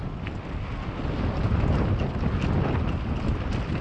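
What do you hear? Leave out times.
Downhill mountain bike rolling fast over a rough dirt trail: tyres crunching on dirt and roots and the bike rattling over bumps, with wind buffeting the camera microphone.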